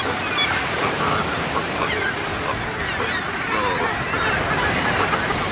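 A Cape cormorant colony calling: many short honking calls overlap in a steady chorus, over a faint hiss.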